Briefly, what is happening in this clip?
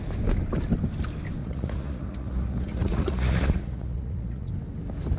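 Wind rumbling on the microphone and water lapping around a bass boat, with scattered knocks and rustles of gear and clothing being handled on the deck.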